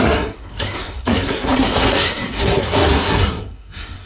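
A kitchen drawer sliding and things being handled: a sharp noisy burst at the start, then about two seconds of dense scraping and handling noise that dies away near the end.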